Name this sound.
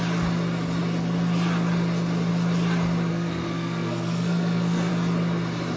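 hand dryer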